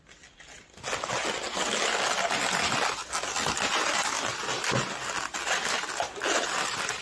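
Inflated latex twisting balloons rubbing and crinkling against each other as they are handled and pressed into place, starting about a second in, with a few sharp clicks, the loudest about five seconds in.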